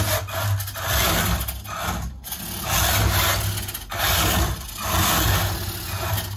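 Small electric RC model tractor driving, its motor and gears whirring in repeated short bursts about a second apart. The owner traces a fault in it to the servo.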